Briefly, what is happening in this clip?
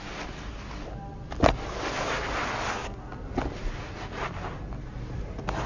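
Hands digging through and pouring dry, gritty sand-cement mix in a plastic tub: grainy rustling and trickling as handfuls fall back onto the heap.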